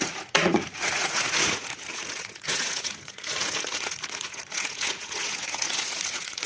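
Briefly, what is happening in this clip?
Plastic courier mailer bag crinkling and crackling as it is handled and cut open.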